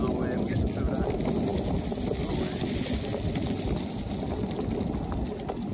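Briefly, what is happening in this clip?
Longboard wheels rolling fast over rough asphalt scattered with leaves: a steady, gritty rumble, with wind buffeting the microphone.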